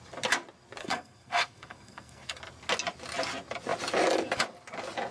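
Screwdriver prying apart the plastic casing of a CRT computer monitor: several sharp plastic clicks and cracks, with scraping in between.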